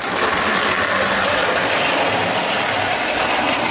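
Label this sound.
model train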